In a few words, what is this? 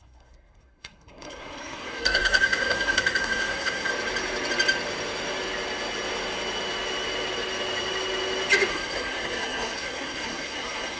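metal lathe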